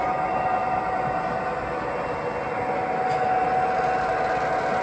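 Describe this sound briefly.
Model Santa Fe F45 diesel locomotive running along the track with a string of container cars.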